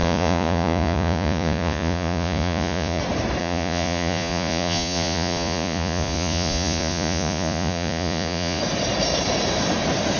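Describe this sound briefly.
Freight train's cars rolling past on a curve, steady wheel noise with clicks over the rail joints.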